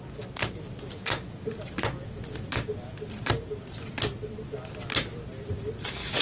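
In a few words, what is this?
trading cards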